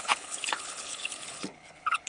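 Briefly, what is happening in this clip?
A stiff dish brush scrubbing a ridged cast iron grill pan in a sink, its bristles rasping over the ridges in irregular strokes with short pauses, mixed with running tap water and the clink of the pan against the sink.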